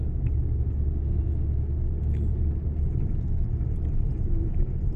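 Steady low rumble of a moving road vehicle, with no speech over it.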